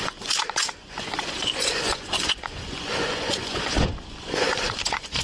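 Close handling noise of a police officer's rifle and duty gear against a body-worn camera: rattling, clicks and knocks, with sharp louder knocks a little under a second in and again about four seconds in.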